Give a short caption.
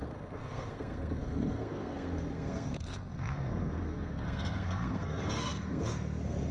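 Enduro dirt bike engine close to the on-board camera, revving up and down as the bike is ridden along a rough dirt trail.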